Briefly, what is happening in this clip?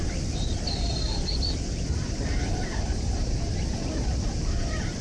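Outdoor ambience: a steady low rumble of wind.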